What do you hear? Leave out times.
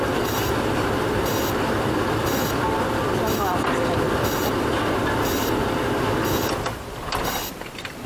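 A stationary vehicle's engine idling steadily, with a few sharp knocks.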